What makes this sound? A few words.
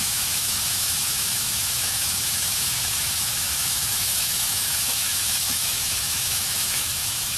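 frying meat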